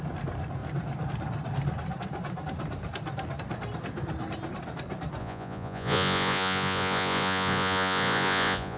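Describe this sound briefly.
Cagney Bros. 4-4-0 miniature steam locomotive running steadily, heard from the moving train.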